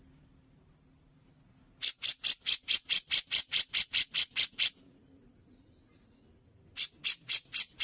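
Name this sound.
bulbul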